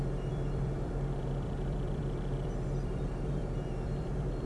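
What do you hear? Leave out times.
Steady low mechanical hum that holds throughout, with three sharp clicks and two brief hisses along the way.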